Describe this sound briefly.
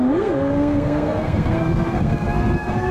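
Sport bike engine and exhaust running under throttle at speed.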